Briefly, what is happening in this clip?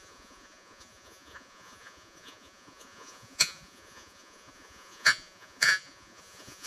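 A metal fork clinking against a plate: a few sharp, separate clinks.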